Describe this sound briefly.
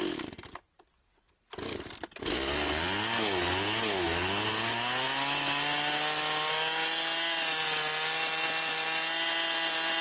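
Echo CS-670 two-stroke chainsaw being started: a few short bursts.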